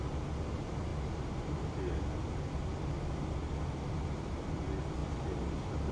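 Steady cockpit noise of an Airbus A320 in flight on approach: an even rush of airflow with a deep low rumble underneath.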